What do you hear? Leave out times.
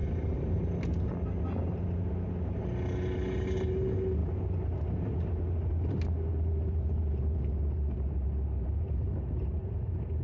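Lamborghini Espada's V12 engine and road noise heard from inside the cabin while driving: a steady low rumble, with the engine note drifting slightly up and down.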